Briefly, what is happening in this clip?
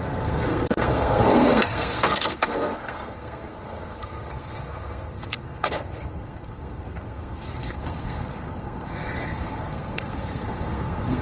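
Skateboard wheels rolling over rough asphalt, with sharp clacks of the board popping and landing.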